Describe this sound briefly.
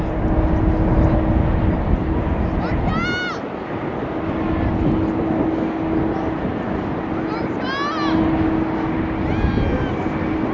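Outdoor youth football match ambience: a low wind rumble on the microphone with a steady low hum that comes and goes.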